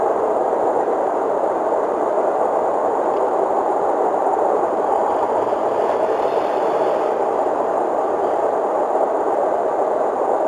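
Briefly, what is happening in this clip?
Long freight train rolling by, a steady, even rumble of its cars on the rails.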